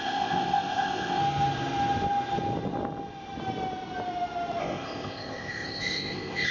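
Hanshin electric commuter train pulling into the platform and braking, its motor whine sliding down in pitch as it slows, with higher-pitched whining tones near the end as it comes to a stop.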